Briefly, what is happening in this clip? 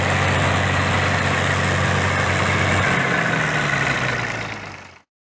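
Heavy diesel engine idling steadily with a low drone.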